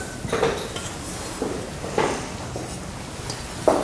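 Metal soil-sampling tools being handled on a tabletop: a few light, scattered knocks and clinks as the parts are picked up and set down, the last near the end a little louder.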